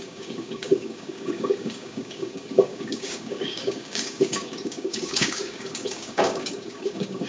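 Tomato stew frying and bubbling hard in a covered pot, with a steady crackle and frequent small pops and spatters, a sign that the heat is too high.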